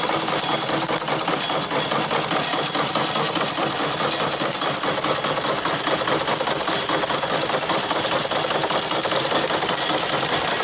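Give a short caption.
Quarter-scale live steam donkey engine running, its twin small horizontal steam engines chuffing and clattering in a rapid, even beat.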